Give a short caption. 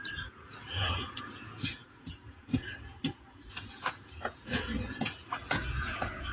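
A small metal hand tool scraping and digging in soil around a buried PVC water pipe, making sparse, irregular sharp clicks and light scrapes.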